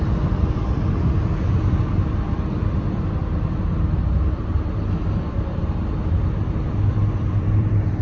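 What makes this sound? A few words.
motor grader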